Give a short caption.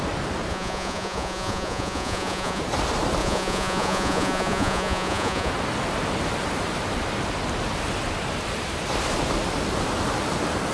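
Waves breaking and washing ashore in a steady rush of surf.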